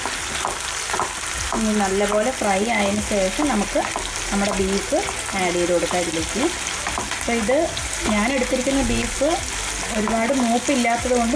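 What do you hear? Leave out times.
Sliced onions and green chillies sizzling in hot oil in a kadai, stirred with a wooden spatula that scrapes and knocks against the pan in frequent sharp clicks.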